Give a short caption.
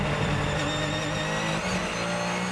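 Porsche 911 GT3 Cup's flat-six racing engine heard from inside the cockpit at full throttle on a flying lap. The pitch climbs and drops back in steps at each upshift.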